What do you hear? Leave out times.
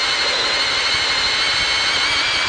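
Cordless drill boring a twist bit through the brass tumblers of a laminated steel Master Lock padlock.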